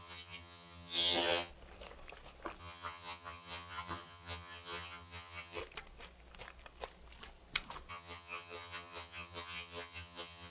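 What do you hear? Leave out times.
Close-up chewing of a mouthful of spicy stir-fried octopus with rice, with many small wet clicks throughout.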